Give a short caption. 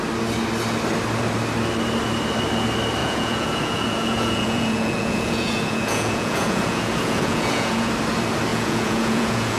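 New York City R160 subway train pulling into the station, its wheels rumbling on the rails.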